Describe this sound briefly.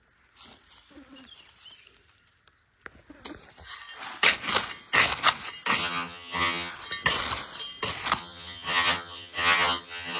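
Small metal hand trowel scraping and digging into dry, gravelly soil: quick gritty scrapes with clinks of the blade on small stones.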